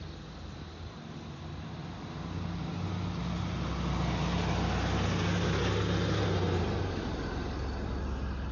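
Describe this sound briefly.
A motor vehicle passing close by.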